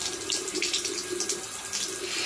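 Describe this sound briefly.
Thin stream of water from a bathroom mixer tap running steadily into a ceramic sink, with irregular small splashes and ticks as a cat laps at the stream.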